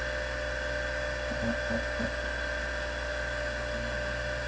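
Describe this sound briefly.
Apple ProFile 10 MB hard drive running after power-on.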